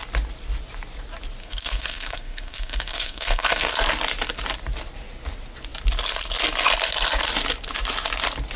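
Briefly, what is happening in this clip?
Foil wrappers of 2017 Elite football card packs crinkling and tearing open by hand.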